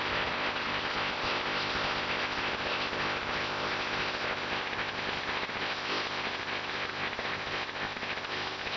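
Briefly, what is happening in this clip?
Loud, steady, harsh noise from a RunCam 2 action camera's own audio on a flying RC model, with a thin high whine on top; the motors and propellers cannot be picked out under it. The uploader calls it a horrible sound and suspects a camera hardware or firmware fault.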